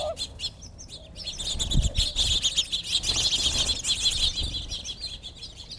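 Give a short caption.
Doves flapping their wings as they land on and take off from a hanging seed feeder, with several loud thumps from wingbeats and landings.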